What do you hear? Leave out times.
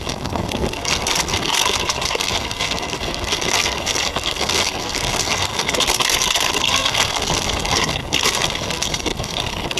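Titus FTM mountain bike rolling fast over a grassy forest trail, picked up by an action camera mounted on the bike: a steady rushing noise of tyres and air, with louder rattles and knocks now and then as the bike goes over bumps.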